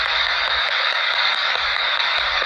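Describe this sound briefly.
Radio static from a ghost-hunting radio scanner (spirit box) sweeping through stations.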